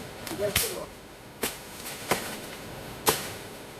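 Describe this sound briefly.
Irregular sharp snaps and crackles of twigs, leaves and dry fronds trodden and pushed aside while walking through dense forest undergrowth, about a dozen over the stretch.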